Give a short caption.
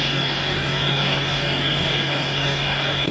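The inboard engine of a 1984 Ericson 381 sloop running at a steady speed while the boat motors: an even, unchanging drone with a low hum and many overtones.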